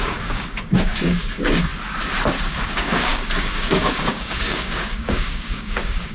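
Irregular light rustling and handling noises with scattered clicks and taps.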